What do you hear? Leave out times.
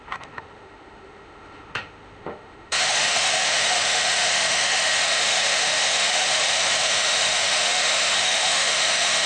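Handheld hair dryer running.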